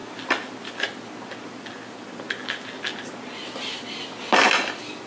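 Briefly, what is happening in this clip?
Light clicks and taps on hard plastic as a baby handles the toys and tray of an activity saucer.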